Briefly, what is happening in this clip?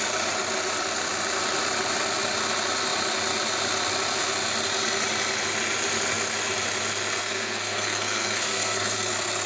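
Electric mini food chopper chopping peeled garlic cloves.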